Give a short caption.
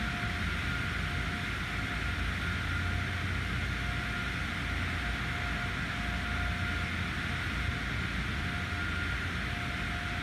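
Outdoor background noise.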